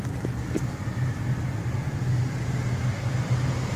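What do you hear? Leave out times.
Steady motor-vehicle noise.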